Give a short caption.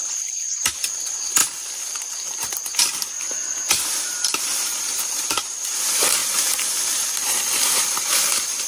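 Bamboo being cut and handled with a machete: irregular sharp chops and knocks of blade and bamboo poles over steady rustling of leaves and brush.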